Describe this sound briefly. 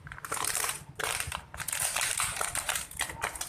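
Plastic sachet of Pop Ice powder crinkling and tearing, powder pouring into a plastic bowl of whipped ice-cream base.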